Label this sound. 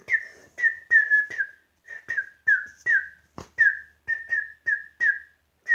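whistling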